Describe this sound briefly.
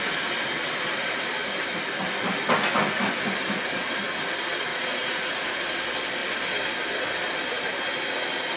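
Steam locomotive venting steam.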